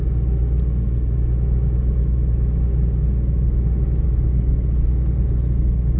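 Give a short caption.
Car driving, heard from inside the cabin.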